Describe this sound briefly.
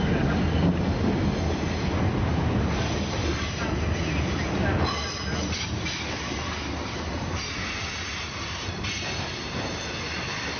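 Freight cars of a CSX train rolling past close by on curving track. The steel wheels clatter over the rail joints, with a high squeal from the wheels on the curve.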